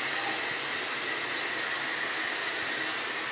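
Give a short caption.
Coshare Essence Ring hair dryer running steadily: a continuous rush of blown air with a steady high whine from its motor.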